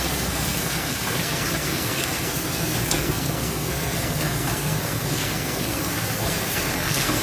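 Breaded shrimp deep-frying in hot oil in a wok: a steady sizzle with fine crackles.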